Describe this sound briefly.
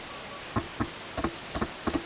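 Paintball markers firing.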